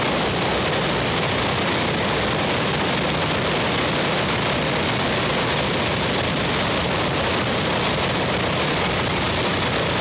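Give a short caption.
The four Wright R-1820 Cyclone nine-cylinder radial engines of a B-17 Flying Fortress running steadily at idle on the ground before taxi, loud and unchanging.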